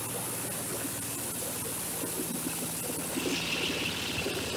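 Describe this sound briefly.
Corn sheller for husked cobs running under load, driven by a Kubota single-cylinder diesel engine: a steady engine drone and threshing-drum rush with a constant crackle of husks and cobs going through.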